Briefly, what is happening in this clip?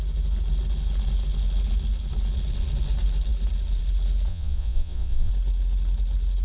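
Microlight trike's rear-mounted pusher engine and propeller running as it taxis.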